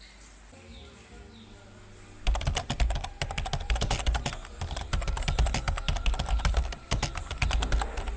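Rapid, irregular clicking, many sharp taps close together over a low rumble, starting about two and a half seconds in and stopping shortly before the end. Faint high chirps are heard in the quieter opening.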